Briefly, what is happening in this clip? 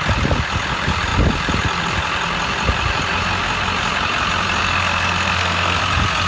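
Ford 7.3 L Power Stroke turbo-diesel V8 idling steadily with a low hum.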